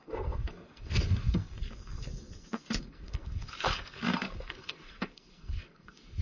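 Water lapping and slapping against a small outrigger boat's hull in uneven thuds, with gusts of wind on the microphone, loudest about a second in and again about three and a half seconds in.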